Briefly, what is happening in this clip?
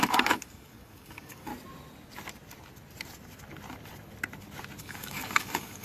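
Hands handling wiring and the plastic handlebar cover of a Honda Recon ATV: scattered light clicks and rustles.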